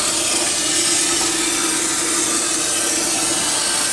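Aerosol can of cavity wax spraying through a long extension wand: a steady hiss that cuts off suddenly at the end.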